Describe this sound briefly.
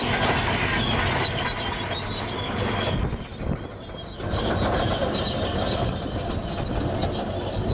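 Large Caterpillar crawler bulldozer working, its steel tracks squealing over the running diesel engine.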